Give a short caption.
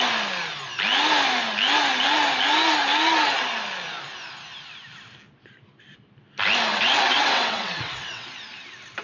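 Corded electric hand drill with a brushed motor, running unloaded in the air.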